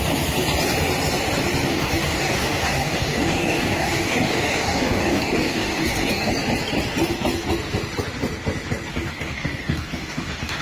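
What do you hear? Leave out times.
Steam-hauled passenger train passing close by: the coaches roll past with a steady rumble and the clickety-clack of wheels over the rail joints.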